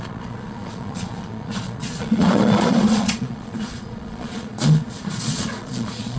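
A person moving about a small room: about a second of scraping and rustling as he gets up and steps back, a single thump about four and a half seconds in, then light handling of a wooden door.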